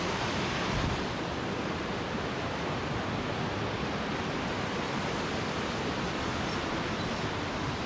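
Steady outdoor rushing noise, an even hiss with no distinct events, and one low thump about half a second in.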